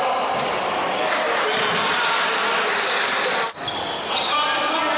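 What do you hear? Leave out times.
Basketball game in a sports hall: a ball bouncing on the wooden floor and shoes squeaking, under players and spectators shouting and calling, all echoing in the large hall.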